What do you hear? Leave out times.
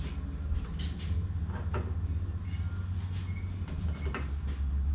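Scattered light clicks and scrapes of metal as engine mount bolts are worked into place by hand, over a steady low hum.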